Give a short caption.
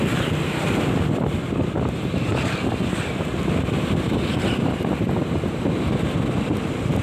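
Wind buffeting the phone's microphone on a moving motorbike: a loud, continuous, gusty rumble that covers the ride's other sounds.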